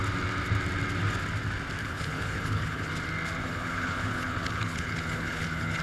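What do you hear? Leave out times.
2006 Arctic Cat Sabercat 700 snowmobile's two-stroke twin engine running under way, heard from the rider's seat, its pitch rising and falling with the throttle.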